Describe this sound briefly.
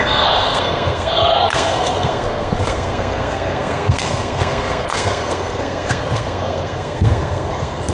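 Badminton rackets striking a feathered shuttlecock back and forth in a rally.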